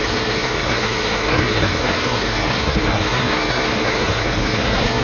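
Steady, even rushing background noise with no distinct events or tones.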